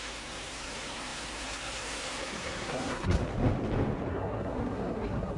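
Steady hiss of heavy rain, then a close thunderclap a little past halfway: a sudden sharp crack followed by a deep rumble that carries on.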